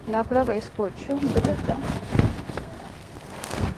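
Silk dupatta rustling and swishing as it is handled and draped over the shoulders, with a short bit of a woman's voice near the start.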